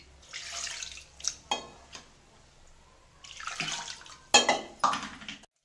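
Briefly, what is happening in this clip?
Liquid poured into an aluminium pot.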